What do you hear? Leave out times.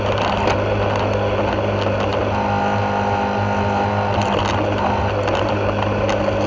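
Yard Machines walk-behind rotary mower's small gas engine running steadily under load as it cuts grass, with scattered sharp ticks over the even drone.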